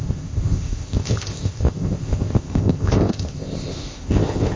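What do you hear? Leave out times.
Wind buffeting the microphone outdoors, a loud, steady low rumble, with frequent short rustles and clicks from hands handling fishing line, tackle and a jacket.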